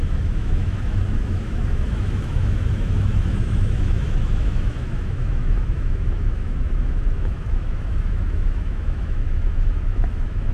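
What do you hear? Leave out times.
City street traffic.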